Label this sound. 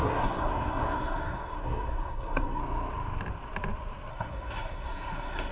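motorcycle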